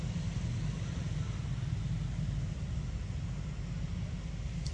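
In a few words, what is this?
ambient noise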